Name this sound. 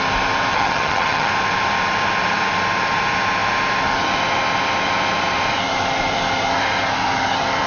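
hair dryer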